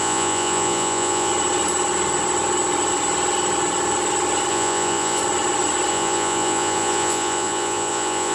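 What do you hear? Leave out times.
Air compressor running steadily: a constant mechanical hum with a high, unchanging whine.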